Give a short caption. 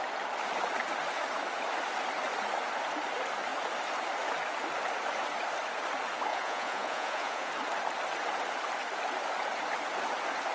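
Stream water running steadily, an even rushing hiss with no breaks.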